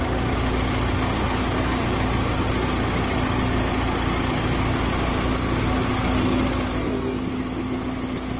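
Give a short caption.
Foton passenger van's engine idling steadily with a constant hum.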